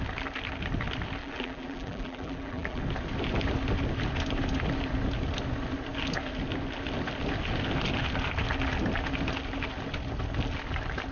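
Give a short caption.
Mountain bike riding on rough ground heard through an action camera's microphone.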